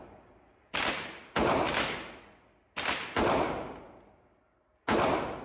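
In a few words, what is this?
gunshot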